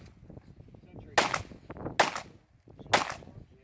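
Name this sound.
pistol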